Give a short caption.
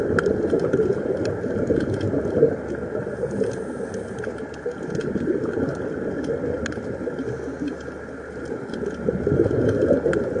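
A scuba diver's exhaled bubbles heard underwater.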